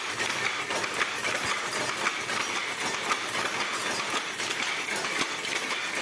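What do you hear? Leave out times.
Power loom running: a steady, fast, continuous mechanical clatter with metallic clinks.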